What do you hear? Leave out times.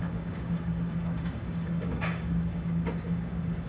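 Metal tongs clinking against a sauté pan and a china plate as spaghetti and a braised shank are plated.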